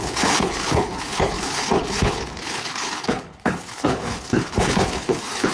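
High Falutin firework battery (cake) firing: a quick, irregular string of shots and bangs, about two a second with a brief lull about three and a half seconds in, over continuous crackling from the bursting stars.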